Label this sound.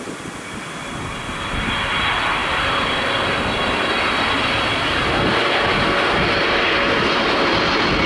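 jet airliner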